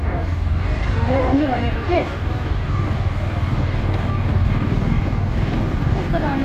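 Motorcycle engine running steadily as the bike rides over a rough stony dirt track, a continuous low drone.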